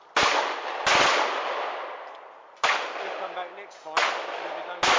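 Shotgun shots: five loud reports, the first two less than a second apart, then three more spaced about a second apart, each trailing off in a long fading echo.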